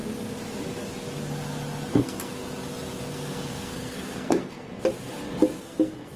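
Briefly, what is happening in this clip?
Sharp metal clicks and knocks from hand work on a Hemi V8 engine's bottom end (crankshaft, connecting rods and rod caps), over a steady mechanical hum.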